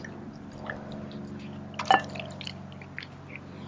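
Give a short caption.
German shepherd mix dog eating raw beef liver and goat milk kefir from a glass bowl: wet, irregular chewing, lapping and mouth smacks, with an occasional sharper click.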